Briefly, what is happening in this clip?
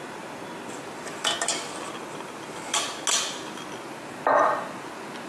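Glass bowls and a wire-mesh sieve clinking and tapping against a glass mixing bowl while dry flour is tipped in. About a dozen short, sharp knocks come at uneven intervals, some in quick pairs or triples.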